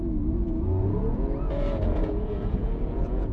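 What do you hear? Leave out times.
Lamborghini Aventador SV's 6.5-litre V12 accelerating hard, heard from inside the cabin.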